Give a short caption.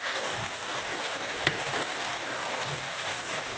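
Heavy rain falling steadily: an even hiss.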